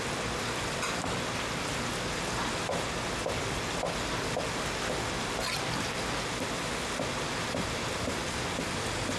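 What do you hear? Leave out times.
Assorted pork offal cuts sizzling on a large iron griddle: a steady frying hiss with many short clicks and pops scattered through it, a few of them louder.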